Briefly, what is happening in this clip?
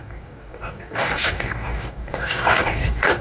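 Several faint, short crinkling and scraping bursts as a Pringles can is handled and opened, its plastic lid and foil seal being worked loose.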